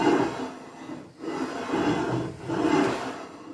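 Radial drill spindle being slid back and forth by hand inside its freshly bored bearing, metal rubbing on metal in about four strokes roughly a second apart, growing fainter near the end. The spindle now slides freely in the cleaned-up bore.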